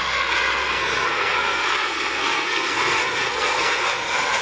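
Twin turbofan engines of a US Navy Boeing 737-based jet flying low on approach with its landing gear down: a loud, steady jet rush that starts abruptly.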